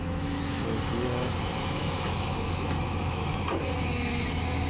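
Heavy diesel engine running steadily with a low hum, and a single sharp knock about three and a half seconds in.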